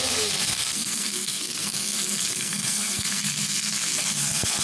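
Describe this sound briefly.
Pieces of sweet potato, green banana and beans sizzling as they fry in hot oil in a wok, stirred with a spatula. The sizzle steps louder and softer several times.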